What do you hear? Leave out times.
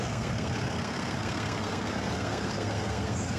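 Street traffic: vehicle engines running and passing.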